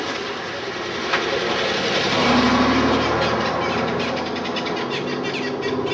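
A vehicle passing, its noise swelling to a peak about two and a half seconds in and then fading.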